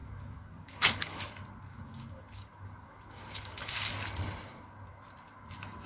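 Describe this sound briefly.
Pencil and clear plastic set square working on pattern paper.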